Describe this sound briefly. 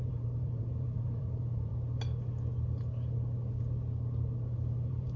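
Steady low hum.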